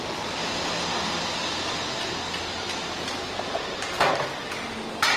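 Steady background noise, with two sharp knocks about a second apart near the end.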